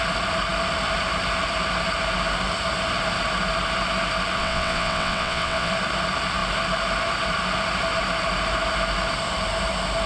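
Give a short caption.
Socata TB10 Tobago light aircraft in flight: the engine and propeller drone steadily under a strong rush of airflow, as picked up by a camera mounted in the wingtip.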